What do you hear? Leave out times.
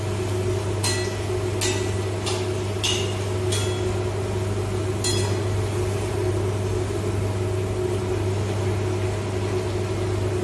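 Puri deep-frying in hot coconut oil in a pan, under a steady low hum.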